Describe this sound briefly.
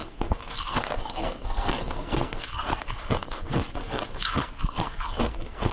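Crushed ice being chewed close to a clip-on microphone: a steady, dense run of crisp crunches that carries on without a break.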